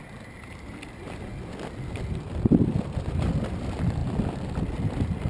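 Skateboard wheels rumbling over cobblestones, growing louder as the board speeds up, with a sharp jolt about two and a half seconds in. Wind noise on the microphone rises near the end.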